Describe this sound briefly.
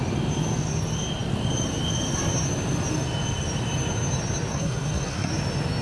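Passenger coaches rolling slowly past on the track, a steady rumble of wheels on rail with thin, intermittent high squeals from the running gear as the train runs into the station.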